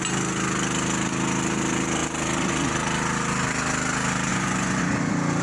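Small portable petrol generator running steadily, powering an arc welder; its note shifts slightly about four and a half seconds in.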